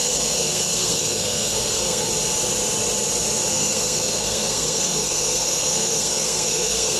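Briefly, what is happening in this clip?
LEGO Power Functions electric motor spinning the propeller of an air-driven LEGO car: a steady whir with the rush of air from the prop.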